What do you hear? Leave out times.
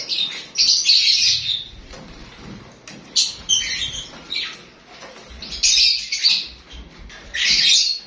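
Caged lovebirds chirping.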